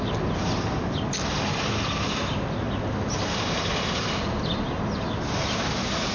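Street traffic noise with vehicle engines running and a car driving past near the end; a high hiss swells and fades about every two seconds, with a sharp click about a second in and a few short high chirps. No siren is sounding.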